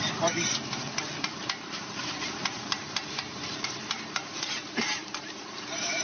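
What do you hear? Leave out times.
Metal spatula scraping rapidly and irregularly across a large flat iron griddle (tawa) and knocking against a steel bowl, pushing fried egg off the hot surface, with sizzling underneath and sharper clinks now and then.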